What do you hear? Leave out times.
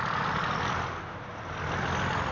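English Electric diesel locomotive hauling coaches approaches and passes close by, its engine note building loud and deep, with a high steady whistle over it. After it has gone by, the coaches roll past with clattering wheels over the rail joints.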